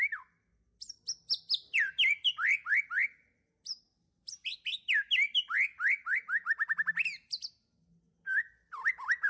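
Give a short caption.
White-rumped shama (murai batu) singing loudly: a string of varied phrases, each a rapid run of repeated chirping notes, with short pauses between them.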